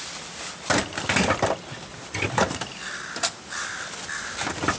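Toyota Tundra passenger seat being shifted and wiggled into place on the cab floor: sharp knocks and clunks, the two loudest about a second in, then a few lighter knocks.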